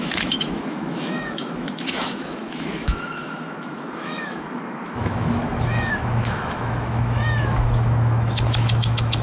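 A cat stranded high in a tree meowing over and over in short rising-and-falling calls. A low steady hum comes in about halfway, and near the end there is a quick run of sharp clicks.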